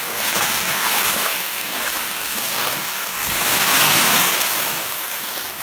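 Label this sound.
lake waves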